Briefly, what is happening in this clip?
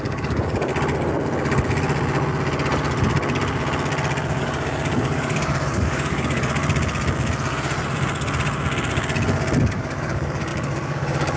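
Fishing boat's engine running steadily with the boat under way, with water and wind rushing past the hull.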